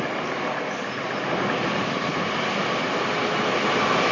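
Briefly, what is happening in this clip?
Southeastern Class 465 Networker electric multiple unit running past on the rails.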